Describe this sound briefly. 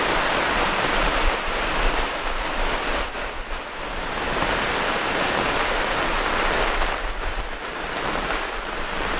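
Heavy rain pouring down: a loud, steady hiss.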